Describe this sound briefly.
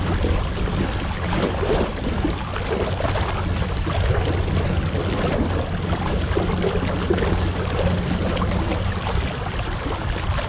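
Wind rushing over a camera microphone and water hissing past a kite foil board on the move.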